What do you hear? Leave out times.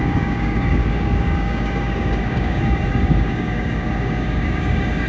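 Heavy vehicle machinery working under strain to haul a pickup truck stuck in soft lawn: a steady whine of several held tones over a low rumble.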